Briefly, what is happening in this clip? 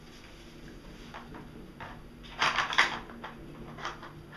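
Hard plastic pieces of a Nina Ottosson finder treat-puzzle toy clattering and knocking in irregular bursts as a small dog works at the lids and tray for hidden treats.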